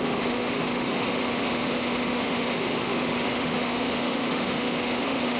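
An engine running steadily at a constant speed, a loud, even drone with a steady hum that does not change.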